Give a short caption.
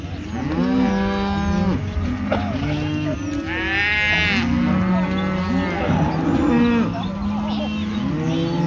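Calves bawling, many overlapping calls following one another with barely a break.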